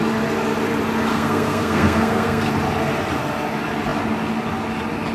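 BT electric warehouse lift truck driving across the floor: a steady low electric hum with a rumbling noise that swells about one and a half seconds in.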